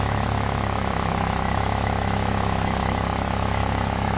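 Vehicle engine running steadily.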